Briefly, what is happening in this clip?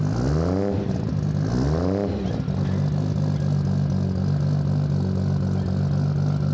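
Honda S2000's engine idling as it warms up.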